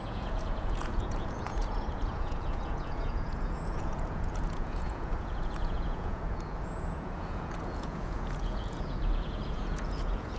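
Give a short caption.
Outdoor ambience: a steady background hiss with scattered light clicks and taps, and several short high bird chirps.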